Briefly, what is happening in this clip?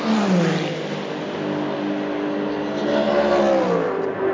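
Endurance race cars passing at speed one after another, about seven fly-bys, each engine note dropping sharply in pitch as the car goes by. Other cars' engines run steadily behind.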